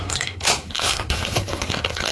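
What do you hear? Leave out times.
Clear plastic bag crinkling and crackling in irregular bursts as it is handled and an aluminum motor mount is pulled out of it.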